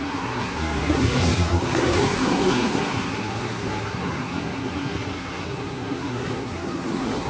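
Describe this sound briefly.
City street traffic: cars passing on the road.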